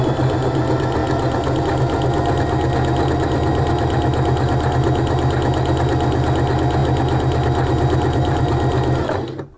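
Sewing machine running at a steady speed, sewing a straight stitch along a folded fabric edge with a fast, even needle rhythm. It stops just before the end.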